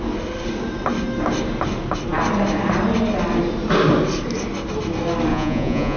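Crayon scratching on paper in short back-and-forth colouring strokes, faint, with a few light ticks between one and two seconds in.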